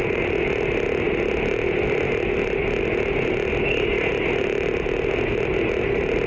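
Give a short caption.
Steady running noise inside the cabin of an E4 series Max double-deck Shinkansen travelling at speed: an even, unbroken rumble with a steady drone.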